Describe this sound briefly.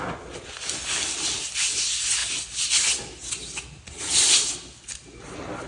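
Hands rubbing and crushing crumbled pasted chalk powder in a bowl: a dry, gritty, crunchy scraping in irregular swishing strokes.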